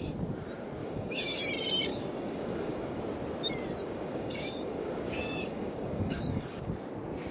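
Surf washing steadily on the beach, with about half a dozen short, high bird calls over it.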